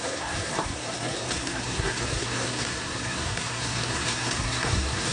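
Korean-style pancake batter frying in a hot pan, with a steady sizzle and one sharp click a little under a second in.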